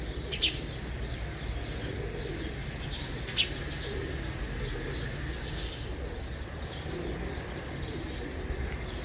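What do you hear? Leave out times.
House sparrow chirping: short, sharp single chirps at irregular intervals, over a steady low background hum.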